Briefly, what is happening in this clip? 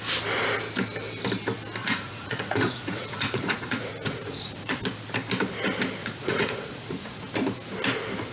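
The Webster-Chicago 346 record changer's mechanism clicking and ratcheting as its parts move.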